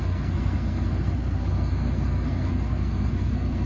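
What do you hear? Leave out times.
City bus engine and road noise heard from inside the cabin: a steady, even low rumble with no starts, stops or changes.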